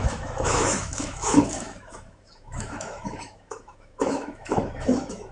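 Close-up chewing of a mouthful of leafy salad greens and noodles, with uneven crunching and wet mouth sounds that come and go in short bursts.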